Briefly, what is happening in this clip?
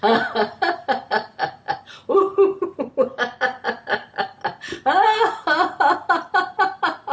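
A woman laughing heartily in a laughter-club exercise: laughter done on purpose, without a joke.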